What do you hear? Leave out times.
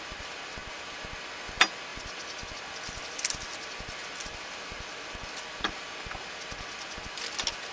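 Scattered clicks, taps and rustles of computer parts and their cardboard and plastic packaging being handled on a desk.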